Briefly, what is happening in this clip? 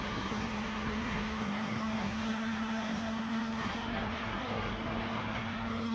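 Yamaha KT100 kart engine, a 100cc single-cylinder two-stroke, running continuously under load.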